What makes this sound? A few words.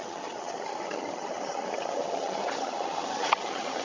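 ambient noise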